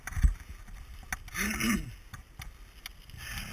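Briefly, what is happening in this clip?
Mountain bike rolling along a gravel forest trail: a steady rumble of tyres on gravel and wind past the camera.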